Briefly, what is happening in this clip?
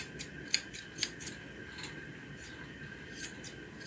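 Grooming shears snipping through a standard poodle's coat.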